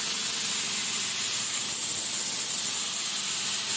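Belt grinder running steadily off a variable-frequency drive: an even hiss from the abrasive belt over a faint motor hum. It runs smoothly, with little noise but the belt's own.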